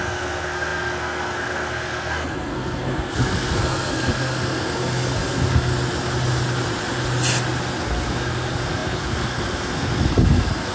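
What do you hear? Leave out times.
Forklift engine running with a strong low hum.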